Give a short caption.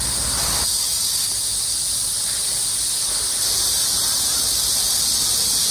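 Cicadas calling steadily in a high-pitched chorus.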